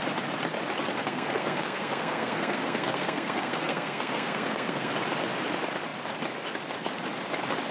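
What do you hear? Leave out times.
Steady rain falling on a camping shelter's fabric roof and walls.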